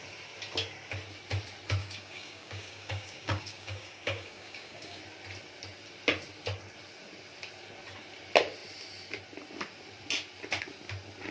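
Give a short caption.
Kitchen utensils clinking and knocking irregularly as they are handled: a spoon in a plastic container, a steel pressure-cooker lid and a plate.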